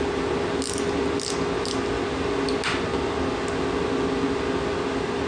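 Small hand screwdriver turning the screws of a folding knife: a few short, light metal clicks and scrapes, with one sharper click about two and a half seconds in, over a steady low hum.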